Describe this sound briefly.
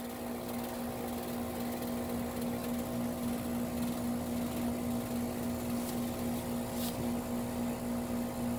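Outdoor unit of a heat pump / air conditioner running, its compressor and condenser fan making a steady hum with a strong low tone, the fan discharge partly restricted by a charging jacket over the top. The hum grows slowly louder, with a couple of faint clicks.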